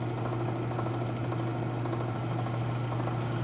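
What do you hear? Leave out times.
Drill press motor running with a steady hum while the flange of a steel differential cover is held against a spinning attachment in its chuck, scraping old gasket residue off the sealing surface.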